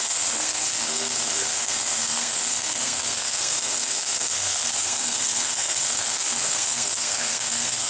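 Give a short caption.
Elephant apple pickle sizzling in mustard oil in a frying pan, a steady high hiss.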